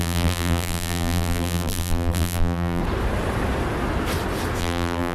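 Aluminium foil crinkling and crackling as it is folded around a burger, with most of the crackles in the first half, over a steady low background rumble.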